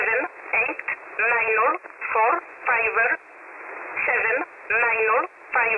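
E11 number station's voice reading single numbers in English at an even pace over shortwave radio. It is heard through a narrow receiver passband, thin and band-limited, with a hiss that rises in the gaps between words.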